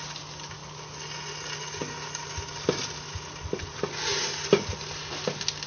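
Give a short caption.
Handfuls of chopped collard greens dropped into a hot stainless steel pot of broth and onions, the pot sizzling steadily, with scattered light knocks as the leaves and hand hit the pot.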